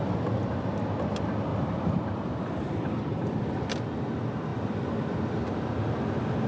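Truck driving, heard from inside the cab: a steady rush of road and engine noise, with a brief click about three and a half seconds in.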